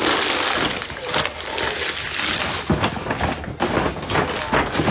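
Gift bag and tissue paper rustling and crinkling as a present is unwrapped, loudest in the first second, with a few light knocks from handling.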